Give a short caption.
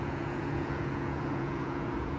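Motor vehicle engine running steadily amid road traffic noise.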